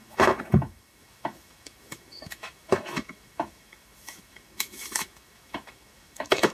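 A cardboard trading-card hobby box set down on a table with a few heavy knocks about half a second in, followed by light clicks and rustles as it is handled, busiest near the end.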